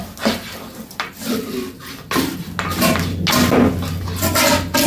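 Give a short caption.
A cast-iron spindle bearing being moved about in a plastic bucket of rust-remover solution: the liquid sloshes and drips.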